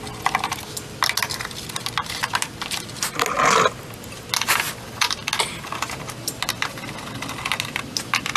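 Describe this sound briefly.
Screwdriver clicking and scraping in the screws of a Ninja OP301 pressure cooker's plastic base housing as they are backed out, with irregular small knocks and taps of the plastic shell being handled.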